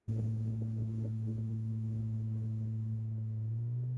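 Outboard boat motor running steadily under way: a loud, even drone that cuts in abruptly just after the start and rises slightly in pitch near the end.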